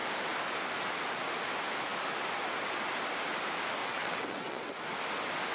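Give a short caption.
Large waterfall, a steady heavy rush of falling water.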